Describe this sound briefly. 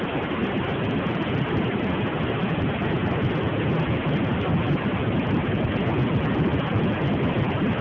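Steady, loud rush of wind on the microphone of a Suzuki TL1000R sport motorcycle riding at speed, with the bike's running engine mixed into the noise.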